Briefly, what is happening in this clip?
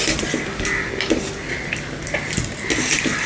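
Close-up chewing and wet mouth sounds of a man eating rice and chicken curry by hand, with many short sharp smacks and clicks at an uneven pace.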